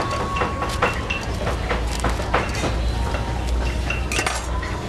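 Utensils and dishes clinking and knocking in a quick, irregular run over a low steady hum.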